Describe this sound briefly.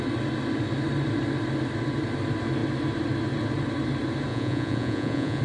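Steady mechanical hum of kitchen equipment running by the stove.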